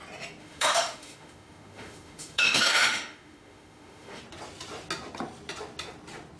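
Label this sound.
spatula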